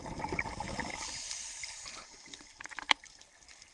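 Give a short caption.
Scuba diving heard through an underwater camera housing: a diver's regulator.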